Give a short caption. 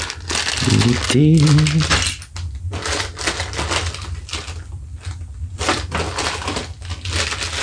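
Clear plastic parts bags crinkling and rustling as they are rummaged through and lifted out, in irregular bursts with short pauses.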